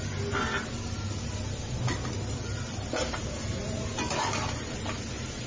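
Perforated steel skimmer scraping and clinking against the frying pan and plate as fried gulgulas (sweet wheat fritters) are lifted out of the oil, with several sharp clinks, the loudest about three seconds in. Under it the oil sizzles faintly and steadily.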